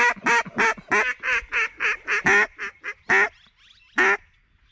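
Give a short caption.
Mallard duck call blown by a hunter.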